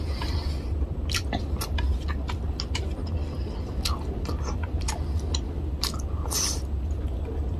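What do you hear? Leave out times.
Close-miked chewing and wet mouth sounds of someone eating rice with tilapia fish curry by hand, with frequent small clicks and smacks and the squish of fingers working rice into gravy. A steady low hum runs underneath.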